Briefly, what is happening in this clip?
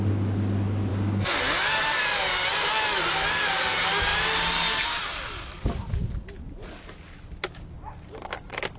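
A chainsaw running in two loud bursts.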